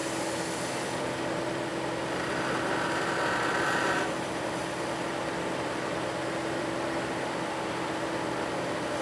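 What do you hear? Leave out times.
Bobcat T190 skid steer's diesel engine running steadily under load as its hydraulics strain to lift a heavy engine unit.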